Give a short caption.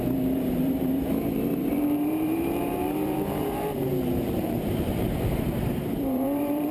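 2004 Ford Mustang Mach 1's 4.6-litre V8 accelerating hard, its pitch climbing and dropping back at each gear change.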